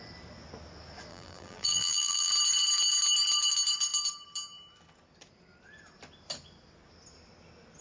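A bell ringing with a steady, high, multi-toned ring. It starts about one and a half seconds in, holds for about two and a half seconds, then dies away. At a dressage test this is the judge's bell signalling the rider to begin.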